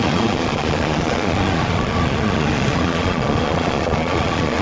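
Steady rumble and rattle of an open golf cart driving along a rough road, with some wind.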